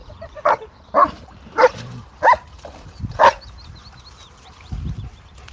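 Dog barking: five loud, sharp barks in about three seconds, then it stops.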